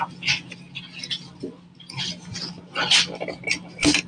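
Paper guide and clear tape crinkling and rustling under the fingers as the guide is taped around a cardboard rocket body tube, in short irregular bursts, with one sharp tap about three and a half seconds in.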